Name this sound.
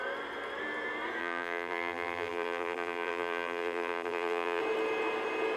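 stand mixer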